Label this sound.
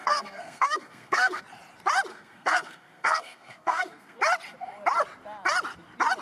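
dog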